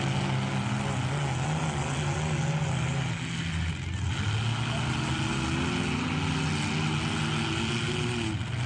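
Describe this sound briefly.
Engines of several demolition-derby compact cars running and revving together, their pitch rising and falling as the cars accelerate and back off.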